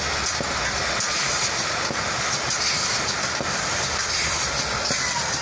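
Automatic cartoning machine running: a steady, dense mechanical clatter with scattered clicks.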